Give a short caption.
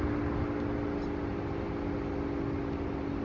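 Federal Signal 3T22 outdoor warning siren sounding its multi-tone chord, the pitch drifting slowly lower and the level easing off.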